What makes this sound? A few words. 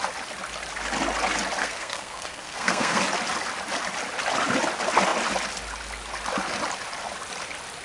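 water splashing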